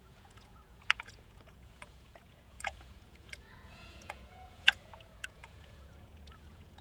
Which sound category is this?
Soundscapes > Nature